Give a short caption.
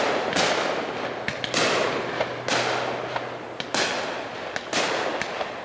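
Aerial firework shells bursting in quick succession: a near-continuous run of bangs and crackling with hardly a gap.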